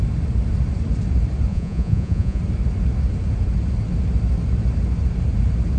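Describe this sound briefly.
Airbus A380 cabin noise at a window seat over the wing: a steady low rumble of engines and airflow as the airliner descends toward landing.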